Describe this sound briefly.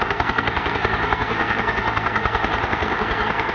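Bell 212 helicopter running on the ground with its two-bladed main rotor turning: a rapid, even blade chop under a steady high whine from its twin turboshaft engines.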